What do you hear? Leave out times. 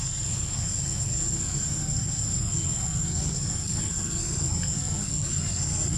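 Outdoor insect chorus: a steady high-pitched insect drone.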